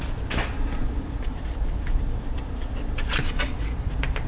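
A hockey card pack being opened and its cards handled: scattered crinkles and light clicks of foil wrapper and card stock, over a low steady hum.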